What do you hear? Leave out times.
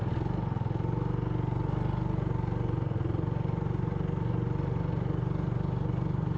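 Trailmaster Hurricane 200X mini bike's single-cylinder four-stroke engine running as the bike is ridden along a dirt trail.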